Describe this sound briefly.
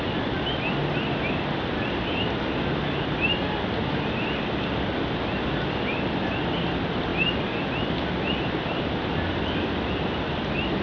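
Steady heavy rain falling on an old tin roof, with a chorus of common coquí frogs calling over it in many short rising chirps.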